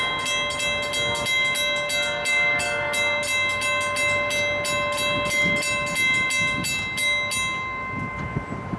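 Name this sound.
crossing bell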